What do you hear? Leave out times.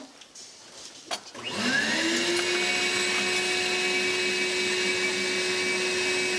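A few light metal clinks.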